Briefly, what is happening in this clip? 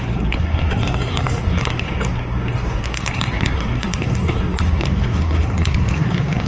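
Small fire of wood shavings and kindling catching and crackling.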